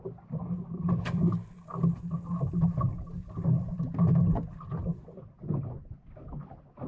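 Ambient sound of a small boat drifting on open water: irregular knocks and wind buffeting, loudest about four seconds in, with a faint high whine from about one to four seconds in.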